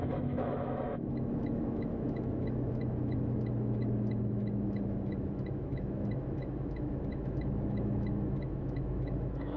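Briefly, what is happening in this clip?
A semi truck's engine, heard from inside the cab as the truck slows.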